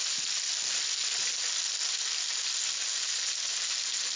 Frying potatoes in a wood burning stove in the farm. São Sebastião da Grama - SP, Brasil - Frying potatoes in a wood burning stove in the farm
Fryng potatoes in the farm. ...Maybe this sound will be usefull for some artistic purpouse, i suppose... Enjoy!
São Paulo, Região Sudeste, Brasil, 16 April 2022